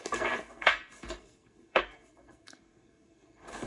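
Tarot cards being handled and shuffled on a table: a few short crisp slaps and rustles, the sharpest about two seconds in, then a quiet stretch before another rustle near the end.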